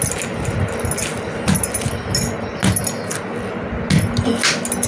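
Stiff urad dal papad dough being kneaded and slapped by hand on a stone slab. Each stroke gives a dull thud together with a clink of bangles, about five strokes spaced a second or so apart.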